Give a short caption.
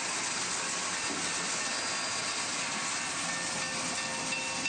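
Union Pacific 3985, a 4-6-6-4 Challenger steam locomotive, moving slowly along the track with a steady hiss of escaping steam.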